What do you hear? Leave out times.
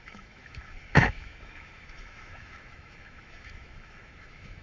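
Kayak moving down a river riffle: steady rush and splash of water around the hull.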